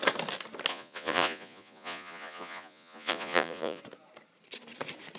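Cardboard box and plastic packaging rustling and crinkling in irregular crackles and scrapes as the contents are pulled out, with a couple of quieter pauses.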